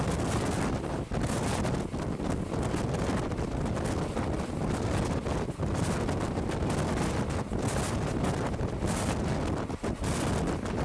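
Heavy wind buffeting the microphone held out of a fast-moving express train's window, in uneven gusts, over the steady rumble of the LHB coach running on the rails.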